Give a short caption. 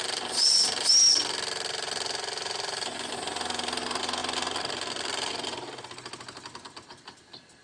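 Wilesco D6 model steam engine's single-acting oscillating cylinder running fast, a steady rattling chuff with its vibration carried through the workbench.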